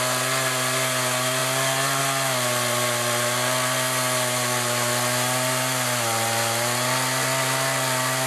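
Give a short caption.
Partner two-stroke chainsaw running at high revs while cutting slots down into an upright log, its pitch dipping briefly several times.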